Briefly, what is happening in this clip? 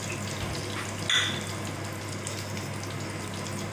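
Gram-flour-battered green chillies (mirchi bajji) deep-frying in hot oil: a steady, even sizzle, with a few sharp clicks standing out from it and a faint low hum underneath.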